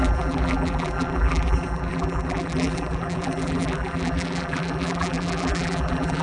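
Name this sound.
passenger train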